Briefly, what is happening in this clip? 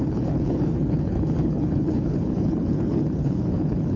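Steady, loud cabin noise of a Boeing 757 climbing after takeoff: its twin jet engines and the airflow past the fuselage, heard from inside by a window seat as an even, low-pitched noise that does not change.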